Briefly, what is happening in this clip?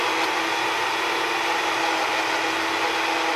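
Breville personal blender motor running steadily at full speed, blending fresh mint and coriander leaves with a little water into a purée. It starts abruptly, with a steady whine over the whir of the blades.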